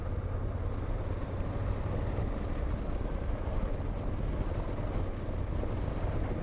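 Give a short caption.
Motorcycle being ridden at a steady speed: engine running with road and wind noise, an even low rumble that holds level without revving up or down.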